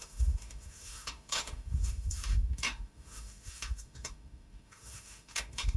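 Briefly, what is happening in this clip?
Raw onions being peeled and sliced by hand with a small knife: an irregular run of crisp cuts and the crackle of onion layers tearing.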